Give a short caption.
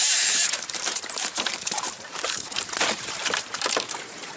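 Choppy sea water splashing and slapping against the hull of a Hobie Adventure Island sailing kayak, with many sharp clicks and knocks.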